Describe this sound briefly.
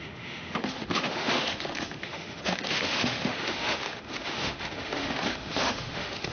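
Cardboard boxes and packaging being shoved aside and rummaged through by gloved hands inside a dumpster.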